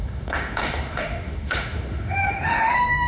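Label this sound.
rooster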